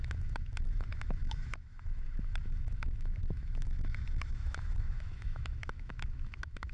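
Heavy storm rain and gusting wind hitting the camera: many sharp drops tap on it while the wind buffets the microphone with a deep rumble that eases briefly about one and a half seconds in.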